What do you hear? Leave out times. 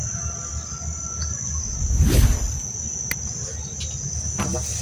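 Steady high-pitched drone of insects chirring over a low outdoor rumble.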